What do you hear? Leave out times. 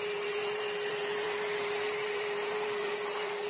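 Euroclean WDX2 wet-and-dry vacuum cleaner running steadily, a high motor whine over a rushing hiss of suction, as it sucks stuck dust out of a sliding window track.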